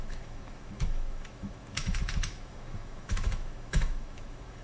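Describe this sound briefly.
Computer keyboard keys pressed one at a time.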